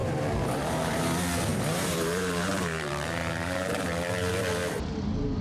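Dirt bike engine revving hard, its pitch rising and falling over and over as the throttle is worked. The sound changes abruptly near the end.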